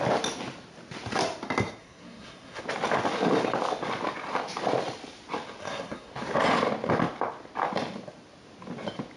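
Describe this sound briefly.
Rummaging through boxes of assorted odds and ends: irregular rustling, clattering and clicking as items are handled and moved.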